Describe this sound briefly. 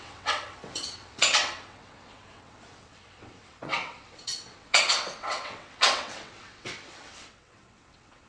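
Iron fittings of a wagon's front gear clinking and knocking against each other and the wood as they are handled and fitted back onto the repaired wooden axle parts.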